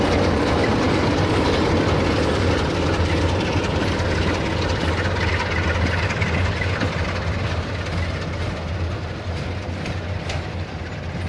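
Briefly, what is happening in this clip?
Diesel locomotive hauling passenger coaches passes close by: its engine drone builds as it approaches.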